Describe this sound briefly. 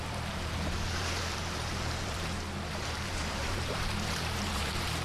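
Small skiff's outboard motor running at a steady speed, a constant low hum, with water rushing and splashing along the hull as the boat moves through the water.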